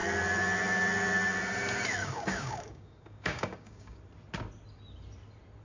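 Philips stand mixer's motor whining steadily as its wire whisk beats cake batter, then winding down with a falling pitch and stopping about two and a half seconds in. Two sharp clicks follow as the mixer head is raised.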